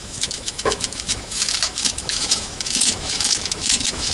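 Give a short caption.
Papery onion skin crackling and tearing as an onion is peeled by hand with a knife on a wooden cutting board.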